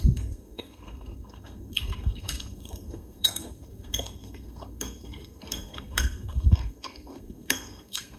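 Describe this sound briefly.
A person chewing and biting mouthfuls of stir-fried instant noodles (pancit canton) and hotdog close to the microphone: a steady run of small wet mouth clicks, with a few dull thumps.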